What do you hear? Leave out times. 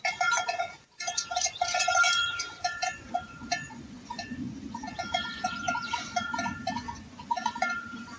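Bells on grazing cattle clanking faintly and irregularly, a few strikes at a time.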